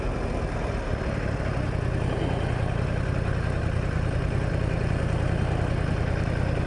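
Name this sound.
motorcycle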